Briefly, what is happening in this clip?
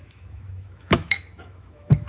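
Hands rubbing a wet red marinade over a whole raw lamb carcass and working inside its cavity: irregular wet handling sounds, with a few sharp knocks.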